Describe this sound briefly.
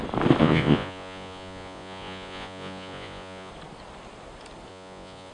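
Wind buffeting the microphone, with small crackles and rustles from a smouldering bundle of dry twig tinder as it catches and is handled.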